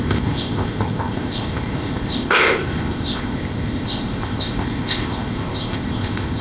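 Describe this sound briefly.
Metal cookware clanking at an aluminium soup pot.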